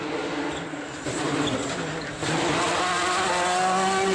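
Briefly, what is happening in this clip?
Rally car engine at high revs, its pitch climbing and dropping sharply with gear changes as the car drives through.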